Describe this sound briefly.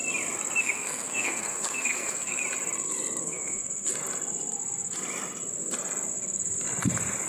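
Steady high-pitched insect drone.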